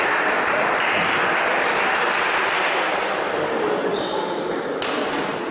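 Light, sharp clicks of celluloid table tennis balls striking tables and bats, scattered and irregular, over a steady hiss of hall noise.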